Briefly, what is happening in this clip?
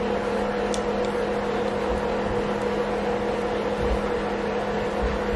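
Steady mechanical hum in the room, even in level throughout.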